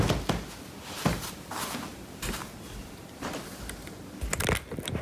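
Handling noise from a handheld camera being carried: scattered rustles and soft knocks, then two sharp knocks near the end, less than a second apart.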